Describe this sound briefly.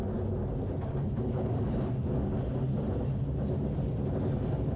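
Schwarzkopf Wildcat roller coaster car running along its steel track, a steady rumble of wheels on rails heard from the front seat.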